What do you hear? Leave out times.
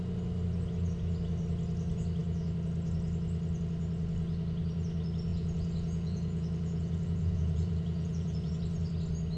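Mercedes-AMG G 63's 4.0-litre twin-turbo V8, first heard as a low, quiet hum with birds chirping.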